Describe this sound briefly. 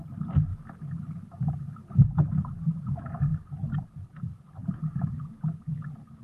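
A double-bladed paddle dipping and pulling through the water, driving a small wooden outrigger canoe, with water sloshing and slapping around the hull and a few sharp knocks.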